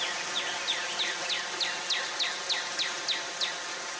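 A bird calling faintly: a run of about a dozen short notes, each sliding downward, about three a second, growing a little louder toward the middle and stopping shortly before the end, over a faint steady hiss.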